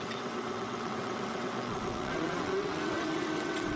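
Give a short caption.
Diesel engine running steadily.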